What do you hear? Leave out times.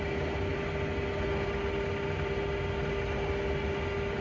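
Engine of a snow-plowing vehicle running steadily while its front blade pushes snow, with a steady whine over the engine sound.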